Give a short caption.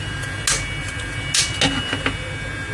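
Scattered sharp clicks and snaps of a metal tweezer tool prying at and handling the small plastic parts of an opened beard trimmer, about a dozen at uneven intervals. Underneath is a faint steady hum, from the trimmer's motor still running because it cannot be switched off.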